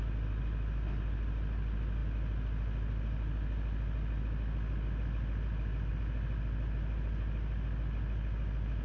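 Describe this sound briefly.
Toyota LandCruiser 200 Series V8 turbo-diesel idling through a freshly fitted 4-inch Manta DPF-back exhaust with no muffler.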